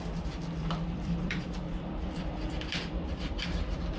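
Kitchen knife slicing through dried salted beef on a plastic cutting board, with a few light clicks of the blade against the board. A steady low hum runs underneath.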